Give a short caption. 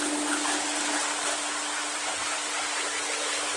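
Lionel O gauge model trains running on three-rail track.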